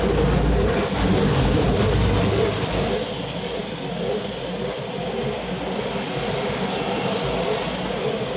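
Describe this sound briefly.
Bicycle riding on a rain-wet road: a steady hiss of tyres on wet asphalt with wind rumble on the bike-mounted microphone, and a wavering hum through it.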